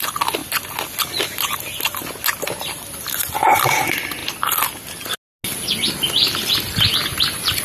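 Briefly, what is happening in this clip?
Crunching and chewing on a roasted chicken leg.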